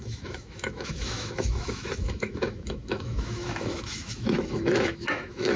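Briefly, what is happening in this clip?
Close-up crunching and chewing of cornstarch chunks, with a plastic scoop scraping and scooping through the powdery lumps in the bowl. Irregular crisp crunches and scrapes.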